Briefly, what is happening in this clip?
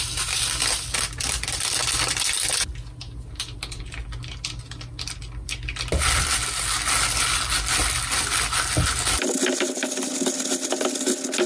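Thin plastic food-prep gloves crinkling and rustling as hands mix and squeeze cooked rice in a wooden bowl.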